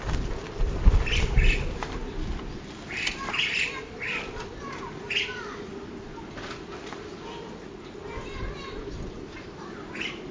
芳苑村, Fangyuan Township - the wind
The sound of the wind, On the streets of a small village
Zoom H6 MS
Changhua County, Taiwan, 9 March 2014, ~08:00